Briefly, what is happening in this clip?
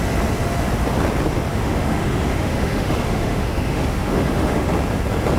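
Kawasaki Ninja 500 parallel-twin motorcycle speeding up from about 23 to 59 mph, its engine note rising faintly under a steady rush of wind on the microphone, which is the loudest sound.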